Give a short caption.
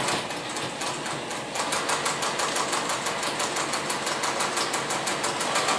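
Electric sewing machine stitching a seam, its needle mechanism clattering rapidly and evenly.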